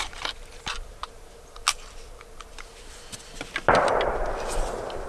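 A distant gunshot from a neighbouring property about four seconds in: one big boom, a sharp report followed by a rolling echo lasting over a second. Before it come light clicks and a sharper knock, from a rifle being handled on the shooting bench.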